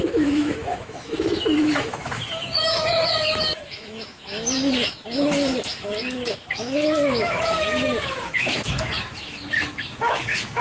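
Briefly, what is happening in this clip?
Pigeons cooing in repeated bursts of low, rolling calls, with now and then a flutter of wings. Small birds chirp faintly in the background.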